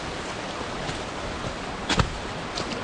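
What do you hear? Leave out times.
Shallow stream running over stones, a steady rush of water, with a few sharp clicks and knocks.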